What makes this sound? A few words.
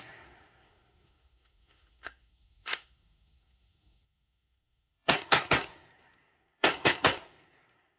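rifle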